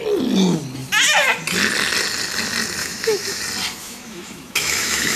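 Baby vocalising: a falling coo, then a short, high-pitched squeal about a second in, followed by a breathy, rustling hiss.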